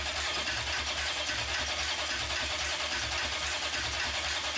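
Corvette ZR1's LT5 V8 being cranked by its starter with an even, rhythmic chug, turning over but not firing because there is no fuel in the car.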